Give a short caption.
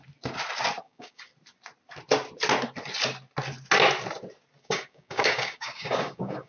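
Trading card packs being torn open by hand: irregular ripping and crinkling of the pack wrappers and the box's cardboard, in quick bursts with short gaps between them.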